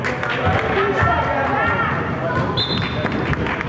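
Indoor basketball game sounds in a hard, echoing gym: voices calling out over repeated ball bounces and footfalls on the hardwood court, with a short referee's whistle blast about three seconds in.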